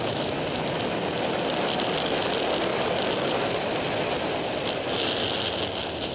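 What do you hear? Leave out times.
Triumph Street Triple's three-cylinder engine running at road speed under heavy wind rush on the bike-mounted microphone.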